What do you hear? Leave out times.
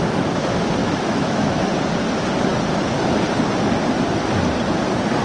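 Steady rush of river water, a constant even roar of flowing current.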